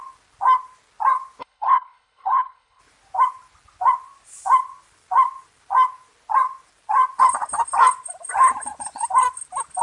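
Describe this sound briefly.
White-breasted waterhen calling.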